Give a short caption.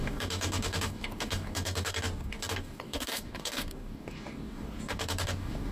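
A chisel is struck again and again, chopping out waste from a notch in a wooden block.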